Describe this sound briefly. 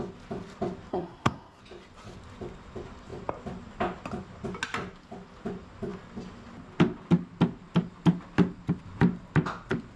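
Meat cleaver chopping whole chickens into bone-in pieces on a round wooden chopping board.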